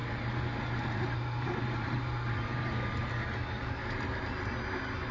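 Anycubic Kossel Plus linear delta 3D printer printing: its stepper motors whir and chatter as the effector moves over the part, over a steady low hum.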